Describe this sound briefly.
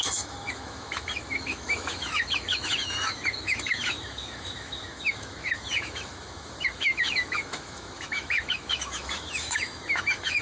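Eight-week-old Ameraucana chicks peeping and chirping, many short calls in quick, scattered runs, with now and then a brief flutter of wings.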